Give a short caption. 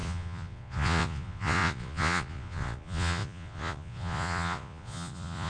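Lifted mud truck's engine revving hard in rapid, repeated surges as it runs the freestyle track, with spectators' voices mixed in.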